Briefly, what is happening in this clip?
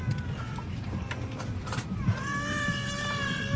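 Steady low hum of the parked airliner's cabin, with clicks and knocks of passengers moving bags and seats in the aisle.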